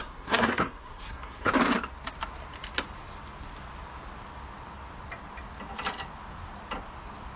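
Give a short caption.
Hand work with tools on a car's front suspension.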